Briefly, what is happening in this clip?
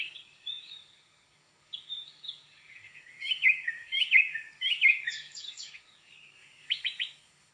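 Small songbirds singing and chirping in repeated short phrases of rapid notes, with quiet gaps between phrases.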